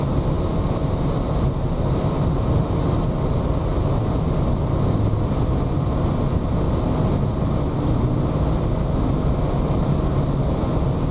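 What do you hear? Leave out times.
A-10 Thunderbolt II (Warthog) flying overhead, its twin General Electric TF34 turbofan engines heard from the ground as loud, steady jet noise with a thin steady whine in it.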